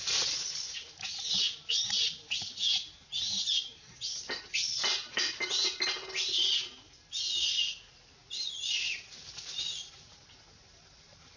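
Macaques squealing: a rapid run of about a dozen short, high-pitched squeals that stops about nine and a half seconds in.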